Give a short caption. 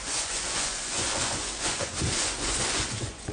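Paper and fabric rustling, crackly and continuous, as a handbag is handled in its dust bag and a cardboard gift box.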